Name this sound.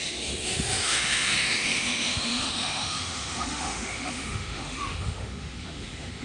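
rushing noise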